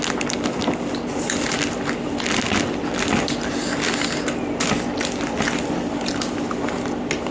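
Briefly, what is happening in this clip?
Close-up eating sounds: biting into a raw red chili and chewing, with scattered crunches and the crinkle of paper as food is picked by hand from a paper-lined basket. A steady low hum runs underneath.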